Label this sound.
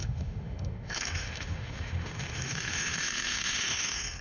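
clatter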